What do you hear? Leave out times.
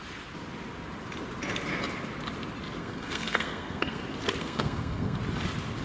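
Footsteps shifting on loose brick rubble, with scattered light knocks and clicks as a trigger-sticks tripod is handled and planted; fairly quiet.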